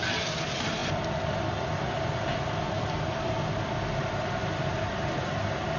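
A large aluminium pot of masala frying over high heat: a steady roar with a constant hum running under it. A brighter sizzle comes in the first second while the ladle stirs the pot.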